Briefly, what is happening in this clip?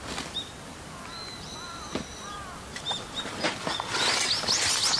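Small birds chirping.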